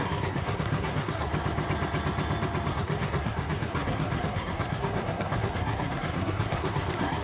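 Fishing boat's inboard engine running steadily under way, a loud, fast, even pulsing.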